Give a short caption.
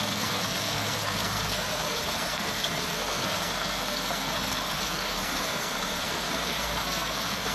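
Small woodland stream trickling and splashing in little cascades over stones and fallen branches, a steady even rush of running water.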